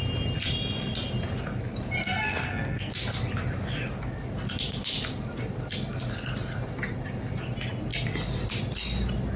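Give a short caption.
A person chewing and crunching food close to the microphone, with many sharp clicks and cracks.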